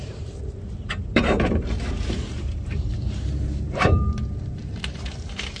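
1998 Chevy Silverado 1500's front hub and brake rotor being worked by hand onto the spindle: a low handling rumble with a few knocks, and a sharper metallic clink with brief ringing about four seconds in.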